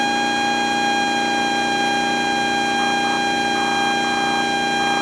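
Steady hum and whine on a light aircraft's intercom audio feed: several fixed tones held without change, with a faint pulsing pattern underneath. A sharp click comes just before the end as a radio transmission opens.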